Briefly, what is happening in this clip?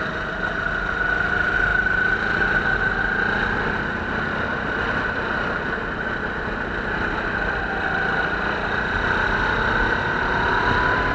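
Go-kart engine heard from onboard while lapping, the revs climbing several times and dropping briefly in between.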